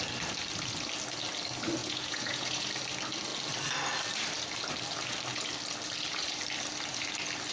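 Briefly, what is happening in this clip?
Green-masala-coated fish pieces shallow-frying in hot oil in a karahi over a low flame: a steady crackling sizzle.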